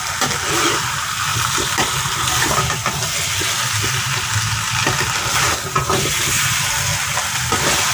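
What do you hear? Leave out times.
Chili spice paste sizzling in hot oil in a pan, with a metal spatula scraping and knocking against the pan as eggplant slices and fish head pieces are stirred in. The sizzling hiss is steady, and the spatula strikes come irregularly.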